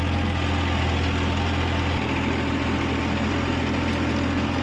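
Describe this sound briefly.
Farmtrac 45 tractor's three-cylinder diesel engine running steadily under load while it pulls a disc harrow through dry soil.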